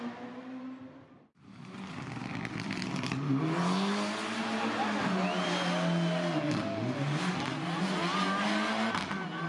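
Rally car engines on a tarmac stage: one car's engine fades as it drives off and cuts out about a second in, then a second rally car's engine revs up hard, drops in revs briefly about two thirds of the way through and picks up again. Faint tyre squeal runs over the second car's pass.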